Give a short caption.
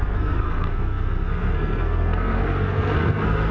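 Loud, steady cabin noise inside the cockpit of a small light aircraft in flight: a low drone with rushing air.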